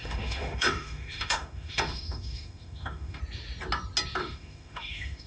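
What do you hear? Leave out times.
Scattered sharp metal clicks and clinks of a wrench on the generator's belt-adjusting bolt and bracket as the belt is being tightened, with birds chirping faintly in the background.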